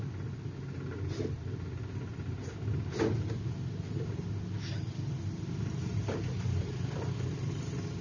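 A steady low motor hum, with a few sharp clicks and taps scattered through it, the loudest about three and a half seconds in.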